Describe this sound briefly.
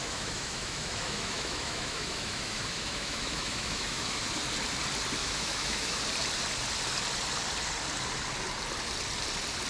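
Steady ambience of a busy railway station concourse: a continuous wash of distant crowd voices and movement.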